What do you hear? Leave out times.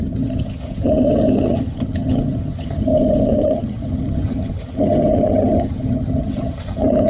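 British Shorthair mother cat purring steadily while nursing her newborn kittens.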